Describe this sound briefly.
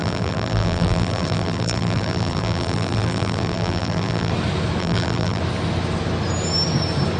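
Steady low hum and noise from the hall or the recording chain, with no speech.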